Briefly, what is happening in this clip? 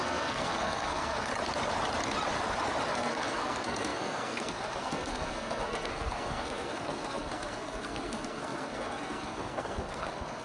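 A miniature 1-inch scale ride-on train running along its track, with the wheels clattering and rattling on the rails and the cars rumbling. It slowly grows quieter.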